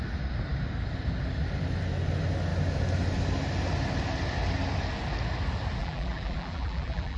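Steady low rumble of road vehicle traffic, with a pickup truck drawing near toward the end.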